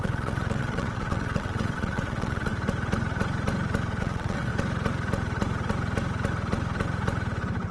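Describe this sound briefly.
A scooter being kick-started: two short bursts as the engine turns over without catching.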